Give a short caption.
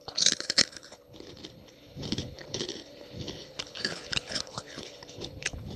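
Hot Cheetos being bitten and chewed close to the microphone: irregular crisp crunches.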